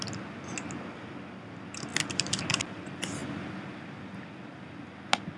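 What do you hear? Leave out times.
Typing on a computer keyboard: quick runs of key clicks in two bursts.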